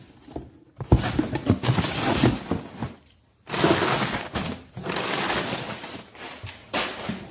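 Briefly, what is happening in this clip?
A cardboard shipping box being opened: packing tape torn from the box, the flaps folded back, and crumpled brown packing paper rustled and pulled out.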